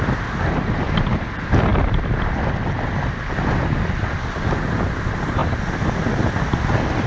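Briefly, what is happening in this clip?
Wind buffeting the microphone of a camera mounted on the outside of a moving car. Under it runs the car's road noise.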